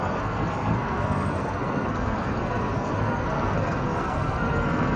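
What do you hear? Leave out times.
Busy street traffic noise, heard from low on the pavement.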